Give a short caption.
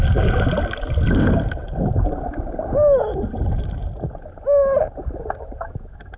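Muffled underwater sound picked up by a submerged action camera.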